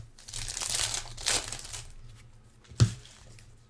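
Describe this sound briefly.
Trading-card pack wrappers crinkling and tearing in repeated bursts as packs are ripped open and handled.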